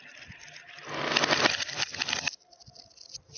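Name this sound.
marbles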